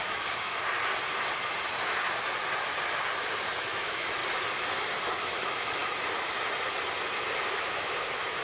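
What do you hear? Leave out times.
A long freight train of open wagons and tank wagons rolling past on the rails, a steady, even rolling noise.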